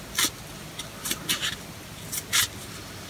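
Scissors trimming a strip of tape: about eight short, faint snips and crinkles, coming unevenly.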